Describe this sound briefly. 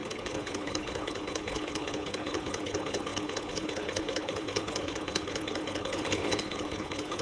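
Electric sewing machine stitching a seam in a strip of T-shirt fabric.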